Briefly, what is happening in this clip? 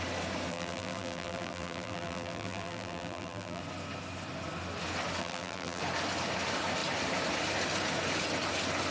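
Kubota combine harvester running while it harvests, a steady engine hum under a dense mechanical clatter from the header and threshing works.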